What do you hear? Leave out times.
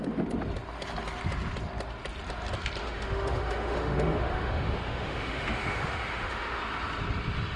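Doosan wheeled excavator working.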